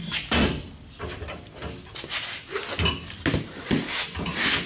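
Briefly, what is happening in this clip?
Homemade tire bead breaker being worked on a small lawnmower tire: a run of irregular metal clunks and knocks as the lever is pushed down and the tire is shifted and turned by hand.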